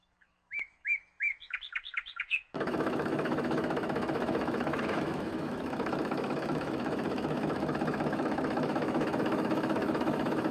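A quick run of about eight short chirps, rising in pitch. Then, about two seconds in, the small electric motor of a miniature DIY model tractor starts and runs steadily and loudly with a mechanical whir.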